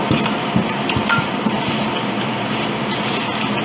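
A few soft knocks and clicks in the first second or so over a faint steady hum: handling noise as the camera is picked up and moved.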